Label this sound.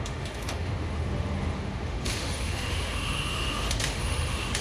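power tool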